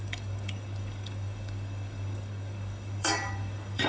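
Thick homemade cornstarch glue poured from a stainless steel saucepan into a glass jar, heard as scattered faint ticks over a steady low hum. About three seconds in, a single sharp, ringing metal clink.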